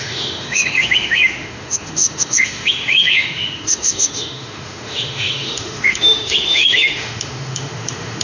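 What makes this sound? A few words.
bulbul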